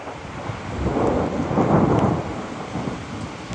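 Thunder rumbling in a monsoon storm: the rumble builds about half a second in, is loudest around the middle, then fades. Wind buffets the microphone throughout.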